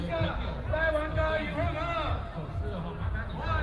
Taipei, Taiwan - Anti-nuclear movement
No NUKE, Binaural recordings
中正區 (Zhongzheng), 台北市 (Taipei City), 中華民國